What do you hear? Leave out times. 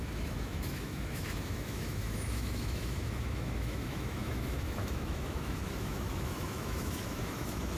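City street traffic around a bus stop: buses pulling in and idling, with a steady low engine hum under general road noise.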